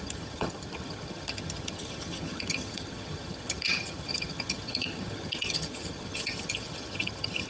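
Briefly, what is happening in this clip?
Small watchmaking tools clicking and tapping on a watch's metal parts at the bench.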